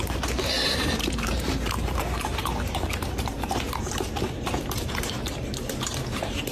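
Golden retriever puppy licking and chewing food off a metal spoon: rapid, irregular clicks and smacks that cut off suddenly near the end.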